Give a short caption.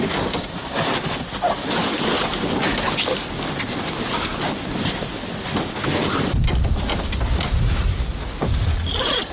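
Rustling and crumpling of a sleeping bag's fabric being spread out and arranged by hand, with many short handling knocks and rubs.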